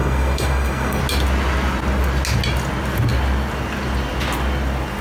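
Metal kitchen tongs clicking against a glass pickle jar and a ceramic bowl as pickled vegetables are lifted out: a few scattered, faint sharp ticks over a low steady hum.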